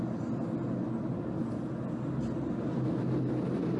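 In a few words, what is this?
vehicle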